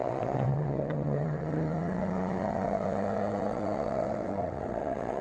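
Nissan Patrol 4x4 engine pulling under load as it wades through a muddy pond and climbs out onto the bank, the revs rising steadily and then easing off near the end. The mud tyres churn through water and mud.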